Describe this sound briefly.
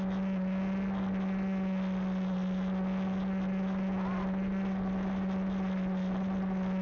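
RC airplane's electric motor and propeller running at a steady speed: a loud, even drone, picked up close by the camera on board the plane.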